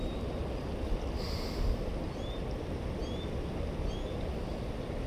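Steady low outdoor rumble with a few faint, short bird chirps over it, about one a second from the middle on, and a brief higher buzz about a second in.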